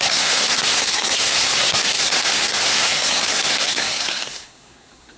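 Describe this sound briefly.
Rain falling on wet forest foliage: a dense, even hiss made of many small drop impacts.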